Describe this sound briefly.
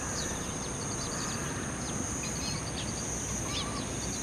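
Open-field ambience: birds chirping here and there over a steady high-pitched insect trill and a constant background hiss.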